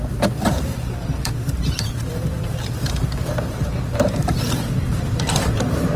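A curtain being fed by hand into an aluminium top rail: soft fabric rustling and light clicks as its runners slide into the track, with a sharper click about a second in and another near the end, over a low steady hum.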